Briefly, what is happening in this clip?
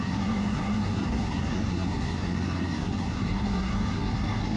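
Tractor-powered wheat thresher running steadily: the tractor's engine and the thresher's spinning drum make a continuous drone with a strong steady hum.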